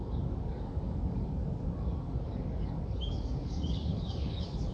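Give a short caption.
Many short, high bird calls in quick runs, heard again and again over a steady low background rumble.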